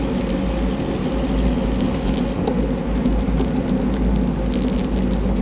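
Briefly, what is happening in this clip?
Steady wind rushing and rumbling over a handlebar-mounted camera's microphone on a bicycle ridden at race speed, mixed with tyre and road noise.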